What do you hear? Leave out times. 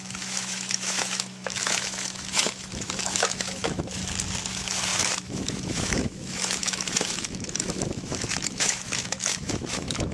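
Full plastic garbage bags crackling and crunching as a foot stomps them down into a wheeled trash bin, in repeated irregular bursts.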